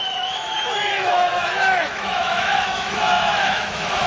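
Football crowd chanting together in the stand, many voices singing and shouting long held notes.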